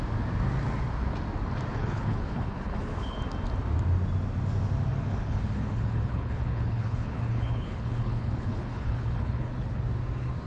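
Steady road traffic noise: vehicle engines and tyres running, with a low engine hum throughout.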